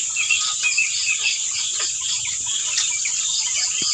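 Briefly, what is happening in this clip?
A crowded shed of caged quails calling all at once: many overlapping high chirps and short gliding calls, over a steady high-pitched hiss.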